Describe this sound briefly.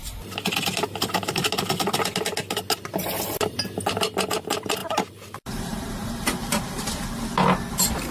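Kitchen prep sounds in sequence. Tap water runs over crab claws in a stainless steel bowl, and a knife chops green onion on a wooden cutting board in quick, even strokes.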